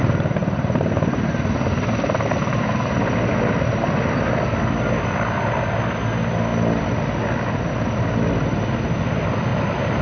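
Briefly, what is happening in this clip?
Sikorsky S-64 Skycrane firefighting helicopter hovering low over a lake, its rotor and turbine engines running loud and steady with a thin high whine, while it draws water into its tank through its snorkel hose.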